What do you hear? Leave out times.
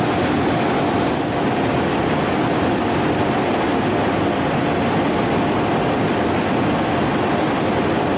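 Niigata HN-5X 5-axis horizontal machining center side-milling SKD11 tool steel with a 25 mm end mill under flood coolant: a steady, continuous mix of coolant spray and cutting noise.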